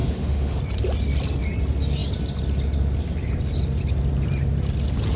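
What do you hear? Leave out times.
Water trickling and splashing, with small birds chirping in short, repeated calls over a steady low hum.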